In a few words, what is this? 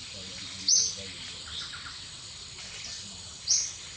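bird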